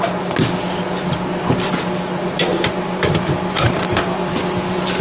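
A handful of light, sharp clicks and taps of a metal AR armorer's wrench being picked up and fitted onto a rifle's muzzle brake. The sharpest comes about half a second in.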